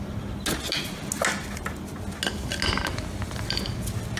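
Light metal clicks and clinks, about six spread over a few seconds, from a hand tool working the fuel hose off a small dirt-bike carburetor.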